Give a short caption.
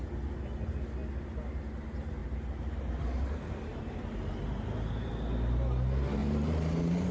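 A paratransit minibus's engine idling steadily at the kerb.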